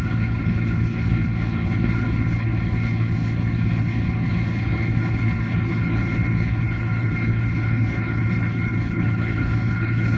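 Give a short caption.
Boeing 767-300's twin turbofan engines at climb power after takeoff, heard inside the cabin: a steady low drone with a few steady high whining tones over it.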